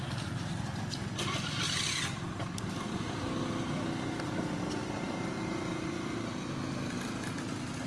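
Steady low engine rumble, like a motor vehicle running nearby. A few faint clicks and a brief, loud noisy burst come about one and a half seconds in.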